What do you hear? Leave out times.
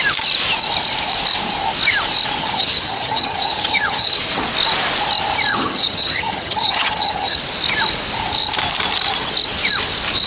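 Insects calling in the bush.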